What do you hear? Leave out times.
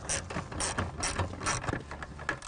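Hand ratchet clicking in irregular runs of sharp ticks as it drives in the two screws that hold the hood release handle.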